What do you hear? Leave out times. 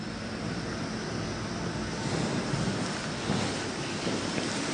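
Hydraulic elevator machinery running: a steady low hum under a rushing noise.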